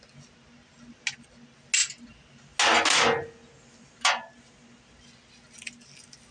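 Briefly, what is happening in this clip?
Steel striker struck against flint: about nine sharp metallic strikes at irregular intervals.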